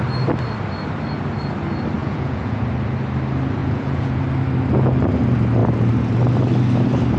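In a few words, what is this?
vehicle engine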